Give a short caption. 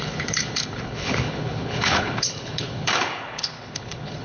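Ratchet wrench clicking in short quick runs as the cylinder head bolts are undone on a small engine, with metal clinks of socket and bolts.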